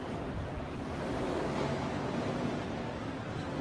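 Steady outdoor rumble of motorcycle engines running in a street parade, mixed with crowd noise and wind on the microphone.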